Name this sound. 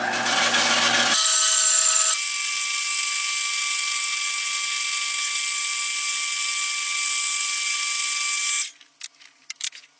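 drill press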